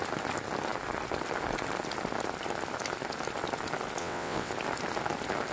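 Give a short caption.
Heavy rain falling steadily: a dense, even hiss of downpour with scattered individual drop taps.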